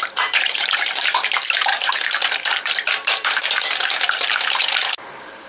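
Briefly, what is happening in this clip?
Wire balloon whisk beating egg white in a glass bowl, the wires ticking rapidly against the glass.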